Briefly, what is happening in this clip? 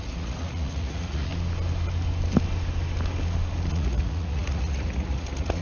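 Mountain bike rolling fast down a dirt singletrack: a steady rumble from wind on the microphone and tyres on the trail.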